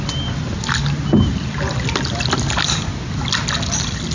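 Small knocks and clicks of handling on a small fishing boat over a low steady rumble, with one heavy thump just over a second in.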